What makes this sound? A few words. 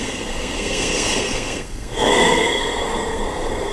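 breathing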